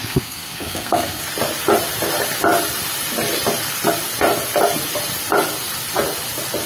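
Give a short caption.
Chopped onion, tomato and ground spices sizzling in oil in a non-stick kadai while a wooden spatula stirs them, with a string of short clicks and knocks as it scrapes and taps the pan.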